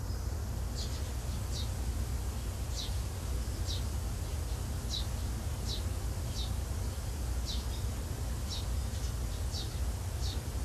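A young Eurasian tree sparrow gives short, high chirps over and over, a little more than one a second, with a low steady rumble underneath.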